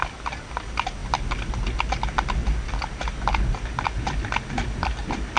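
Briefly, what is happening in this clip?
Several horses walking in single file on a tarmac road, their hooves clip-clopping in an uneven, overlapping patter.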